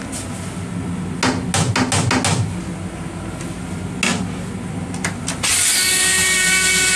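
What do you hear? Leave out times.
A quick run of sharp knocks as the seat lid of an M7 railcar toilet is handled.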